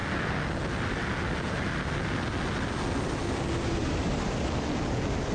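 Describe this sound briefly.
Heavy wind rush over the rider at high speed on a Kawasaki Ninja ZX-10R.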